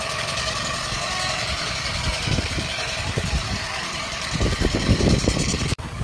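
Miniature live-steam traction engine running as it pulls a passenger trailer, with a quick even mechanical beat and some low thumps; the sound cuts off suddenly about five and a half seconds in.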